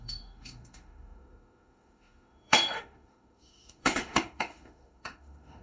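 Perforated stainless-steel skimmer clinking and scraping against a glass baking dish as it slides under a portion of baked stuffed cabbage: a few faint clicks, one sharp clink about two and a half seconds in, then a quick run of clinks a second later and one more after.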